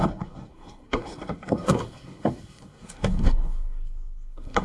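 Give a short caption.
Power drill boring a hole for a wire to pass through.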